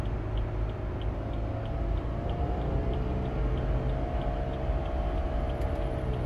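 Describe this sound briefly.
BMW 328i's 2.0-litre turbocharged inline-four running hard at speed, heard inside the car over heavy road and tyre rumble.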